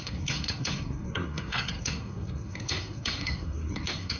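Wrenches tapping and knocking on a steel engine-mount bracket to shift it into alignment. It is a string of sharp, irregular metal-on-metal taps, about two or three a second.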